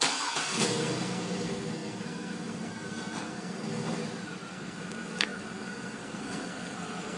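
Full-size SUV's engine started: a brief crank, catching within about half a second, then idling steadily with a faint whine. The idle settles a little lower about four seconds in, and there is a single sharp click about a second later.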